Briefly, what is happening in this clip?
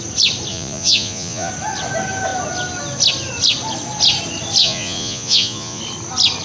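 Village outdoor ambience.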